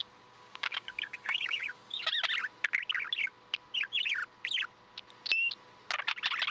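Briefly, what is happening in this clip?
Budgerigar chattering: quick runs of chirps with brief pauses between them.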